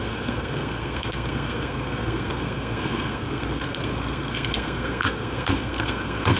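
Trading cards in clear plastic sleeves and holders being handled: faint light ticks of plastic, then three sharp taps in the last second and a half as they are set down.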